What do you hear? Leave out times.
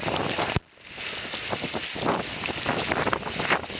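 Storm wind buffeting the microphone, a loud uneven rush that cuts out abruptly several times, with a few sharp knocks as the sled jolts over the snow.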